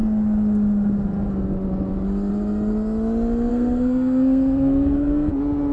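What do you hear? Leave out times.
BMW S1000RR inline-four with an Akrapovic exhaust, heard from onboard while riding at steady cruising speed. The engine note dips, rises and holds steady with the throttle, with a few brief jumps in pitch, over a low rush of wind.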